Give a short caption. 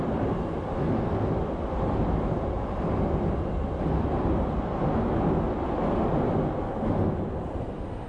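Steady city traffic rumble heard while walking.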